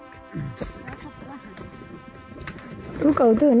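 A flying insect, a fly or bee, buzzing close to the microphone, loud from about three seconds in, its pitch wavering up and down as it moves.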